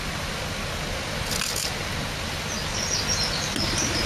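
Barium hydroxide octahydrate crystals poured through a plastic funnel into a small glass beaker: two brief rustles about halfway through over a steady low hiss, then a single sharp click near the end.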